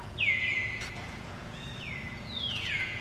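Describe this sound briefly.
A bird calling over and over: short, falling chirps, many in quick succession and sometimes overlapping, over a steady low hum.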